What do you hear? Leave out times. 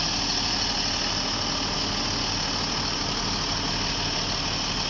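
The 140 hp Weichai diesel engine of a SADIN SD1404 tractor idling steadily.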